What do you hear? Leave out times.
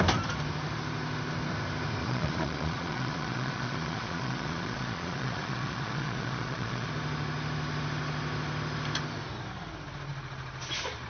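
Lodal side-loader garbage truck's diesel engine idling.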